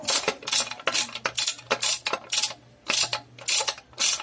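Ratchet socket wrench clicking as crankcase cover bolts are tightened: a run of sharp metallic clicks, about two or three a second, over a faint steady hum.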